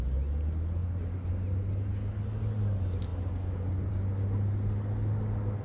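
A motor vehicle's engine passing close by: a low, steady hum that swells in at the start, holds, and fades out near the end.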